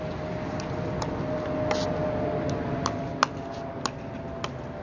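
Pickleball paddles and the hard plastic ball popping in a soft dinking rally: short sharp pops every half second to a second as the ball is struck and bounces on the court, the loudest about three and a half seconds in.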